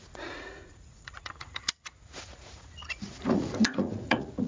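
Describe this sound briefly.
Steel high-lift jack being worked to raise a heavy rotary mower deck.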